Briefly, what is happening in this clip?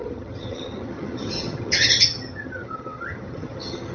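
Congo African grey parrot making a string of short sharp clicks and chirps, mixed with brief whistled notes that glide up and down.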